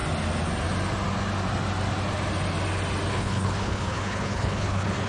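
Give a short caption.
Combine harvester's diesel engine and threshing machinery running steadily with a constant low hum while it harvests rice.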